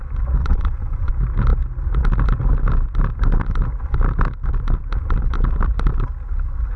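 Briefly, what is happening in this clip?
Giant XTC 27.5 hardtail mountain bike riding over a bumpy forest dirt trail: a steady low rumble with dense, irregular clicks and rattles as it jolts over the ground.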